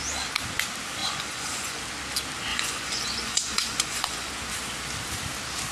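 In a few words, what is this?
clicks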